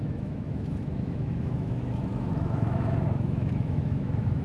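Steady low rumble of outdoor background noise, a little louder in the second half.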